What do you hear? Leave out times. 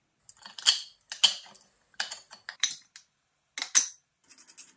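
Steel bolts, nuts and washers clicking and clinking against a steel jig fixture as they are fitted by hand.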